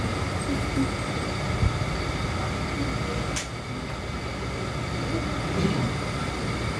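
Steady background hum and hiss with several faint steady tones, broken by a few small knocks and a sharp click about three seconds in.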